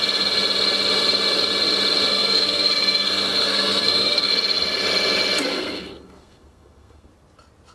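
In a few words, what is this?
drill press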